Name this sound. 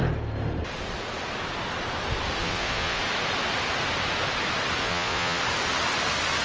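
rushing noise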